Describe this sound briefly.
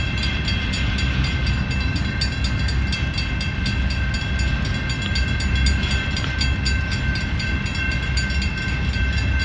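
Slow-moving freight train cars rolling past.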